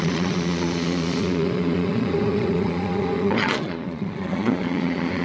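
Tata Hitachi excavator's diesel engine running steadily under load as the machine swings. A steady whine sounds for about two seconds and cuts off just past halfway, followed at once by a short hiss.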